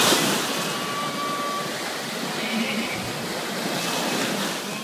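Small sea waves breaking on a sandy beach and washing up the sand, the loudest break at the very start.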